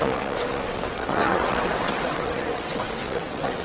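Indistinct ringside voices and calls in a boxing hall, with a sharp smack about one and a half seconds in.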